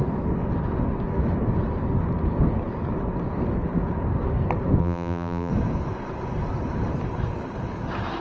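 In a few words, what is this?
wind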